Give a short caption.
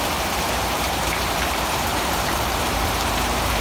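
Heavy rain pouring steadily onto garden leaves and wet ground.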